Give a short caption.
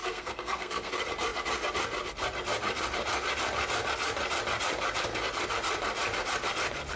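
Carrot grated on a stainless steel box grater over a wooden bowl: rapid, even rasping strokes, the loudest sound.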